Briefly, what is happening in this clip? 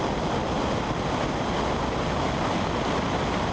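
Steady wind rumble buffeting the microphone of a camera mounted on the outside of a Honda CR-X driving at speed, with the car's engine blended into the noise and no clear engine note standing out.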